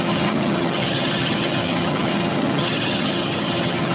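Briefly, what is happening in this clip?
Bandsaw running with a steady motor hum while its narrow blade cuts a row of short notches into a thin wooden template strip.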